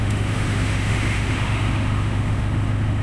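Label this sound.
road vehicle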